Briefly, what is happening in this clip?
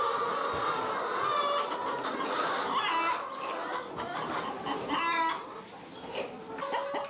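A large flock of brown hens clucking, many short calls overlapping without a break, as they crowd around the feeder while feed is poured in.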